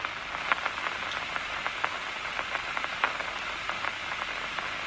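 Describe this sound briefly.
Steady hiss with scattered faint clicks and crackles.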